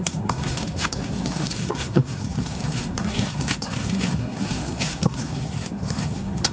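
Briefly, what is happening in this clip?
Sticky foam-bead slime (floam) being kneaded and squeezed by hand in a stainless steel bowl: a continual run of small crackling clicks and squishes over a steady low hum.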